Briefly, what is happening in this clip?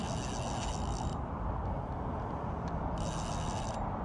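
Daiwa spinning reel cranked in several bursts, its gears whirring, while fighting a hooked red drum, over a steady low background rush.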